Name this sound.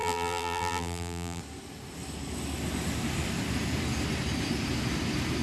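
freight train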